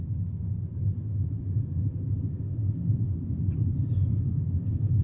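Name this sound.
car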